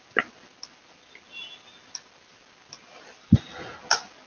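Three sparse, sharp clicks from a computer mouse and keyboard in use: one a little after the start and two close together near the end, the first of those two the loudest.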